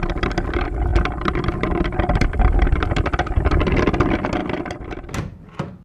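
Rapid, dense clatter of many small hard clicks, like cubes tumbling and knocking together as they fall into place, dying away about five and a half seconds in.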